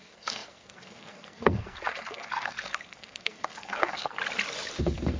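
Kayak paddle strokes: the blades dipping and splashing in shallow water, with scattered small clicks and two dull knocks, one about one and a half seconds in and one near the end.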